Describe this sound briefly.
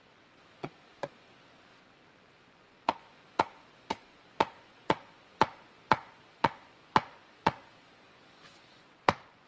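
A hand tool striking wood in a series of sharp chopping or hammering blows. It starts with two pairs of lighter blows.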